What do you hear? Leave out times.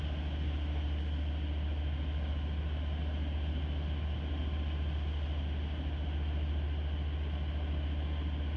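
Fishing vessel's engine running steadily, a loud, unchanging low drone.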